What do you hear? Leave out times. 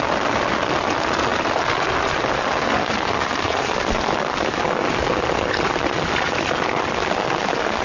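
Steady rain falling on shallow floodwater and grass in a paddy field, a continuous patter with scattered sharper drop hits.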